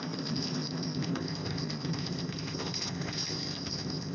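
A motor running steadily with a low, rapidly pulsing hum, over a steady high insect trill, with a few small clicks and knocks.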